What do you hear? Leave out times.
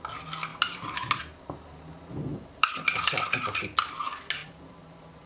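Metal spoon stirring thick oat batter in a glass mug, clinking and scraping against the sides in several bursts of quick strokes with short pauses between.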